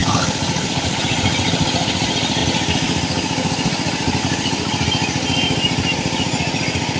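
A small engine running steadily, with a low, rapid, even pulse.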